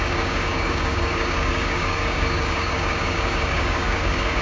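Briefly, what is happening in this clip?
Steady low machine hum with a few constant tones in it, like a running fan or air-conditioning unit.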